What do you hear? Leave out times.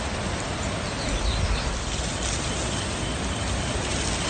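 Outdoor ambience.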